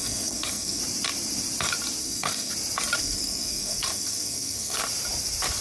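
Steady high-pitched chorus of summer insects, with sharp clicks a little under twice a second.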